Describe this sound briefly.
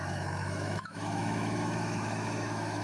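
Farmtrac tractor's diesel engine running steadily.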